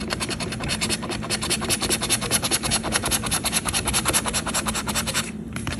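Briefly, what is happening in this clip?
Scratch-off lottery ticket being scraped with a round scraper.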